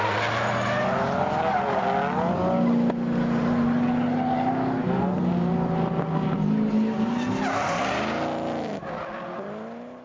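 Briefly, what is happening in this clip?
Drift cars on a track, engines revving up and down with tyres screeching as they slide.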